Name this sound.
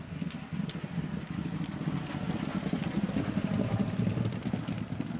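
horse hooves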